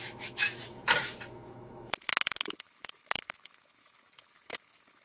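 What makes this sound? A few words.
spatula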